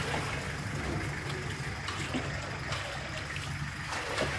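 Water pouring from a plastic jug into a large aluminium cooking pot of meat broth, a steady gushing splash as the broth is topped up with water.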